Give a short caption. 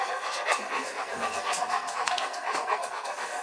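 Dogs panting steadily.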